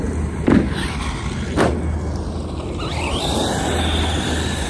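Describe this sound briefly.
Arrma Mojave 4S RC truck's brushless electric motor, heard off to the side, whining as it speeds up and slows down.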